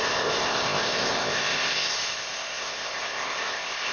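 Gas torch flame rushing and hissing as it burns paint off a steel sculpture. About two seconds in the low rumble drops away, leaving a thinner, higher hiss as the flame narrows.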